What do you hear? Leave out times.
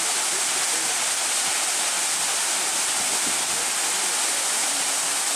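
Waterfall and rocky stream rushing into a pool.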